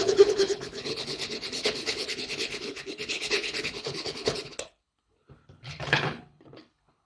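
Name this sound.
file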